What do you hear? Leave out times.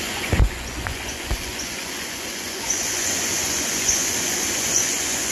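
Steady rush of flowing stream water along a rocky forest gorge, with a few dull thumps.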